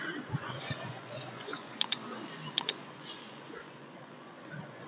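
Computer mouse clicking against near-silent room tone: two pairs of quick clicks, about two seconds in and just before three seconds, and a single faint click near the end.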